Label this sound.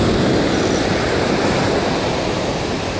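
ocean surf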